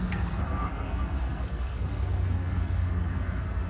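Low, steady engine rumble of a van rolling slowly past close by, growing a little louder about halfway through.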